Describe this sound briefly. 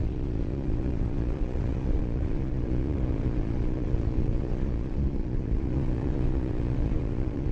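Aprilia RSV4 1100 Factory's V4 engine running at a steady, light cruise in sixth gear at about 55 mph, with wind rushing over the microphone.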